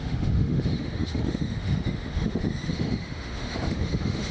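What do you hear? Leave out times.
2M62 diesel locomotive moving slowly with its diesel engine running.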